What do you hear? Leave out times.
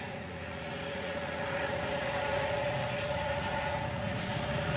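Diesel locomotive of a MARC commuter train working under power as it moves away, its engine throbbing low with a steady whine over it.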